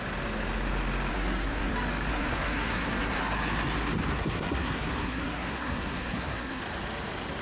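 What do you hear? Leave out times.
Heavy truck's diesel engine running steadily with a low hum, amid road traffic noise.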